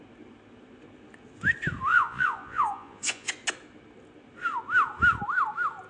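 A warbling whistle in two bursts, each wavering up and down about three times a second, with three sharp clicks between them.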